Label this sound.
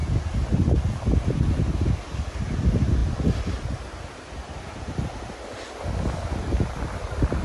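wind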